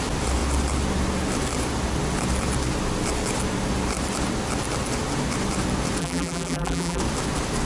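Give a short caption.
Felting needle stabbing repeatedly into wool, sculpting a small needle-felted cat nose: soft, irregular scratchy pokes.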